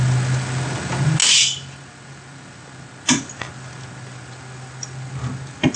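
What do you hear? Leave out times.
Clicks and knocks from a camcorder tripod as a leg is adjusted to level the camera.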